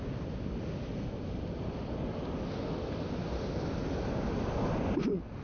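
Ocean surf washing on the beach with wind rumbling on the microphone, swelling slightly; a brief sound and a short knock near the end.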